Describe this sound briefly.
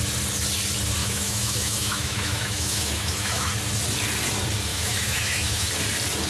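Water spraying from a handheld shower head onto a wet boxer dog's neck and chest in a glass shower stall: a steady hiss that swells and eases as the spray moves.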